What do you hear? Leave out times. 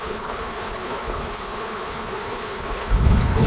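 A honeybee swarm buzzing steadily, a many-toned hum from many bees at once.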